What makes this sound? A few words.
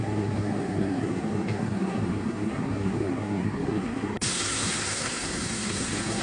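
frying fish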